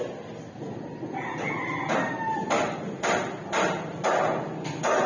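A rooster crows in the background about one and a half seconds in, then a hammer strikes about twice a second, six blows that grow louder toward the end.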